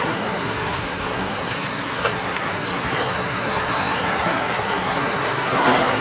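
Steady low engine hum under outdoor wind noise, with a few faint high chirps scattered through it.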